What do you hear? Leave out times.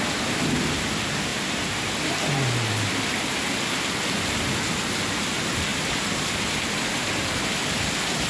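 Heavy rain pouring steadily onto a flooded street and yard, a dense, even hiss.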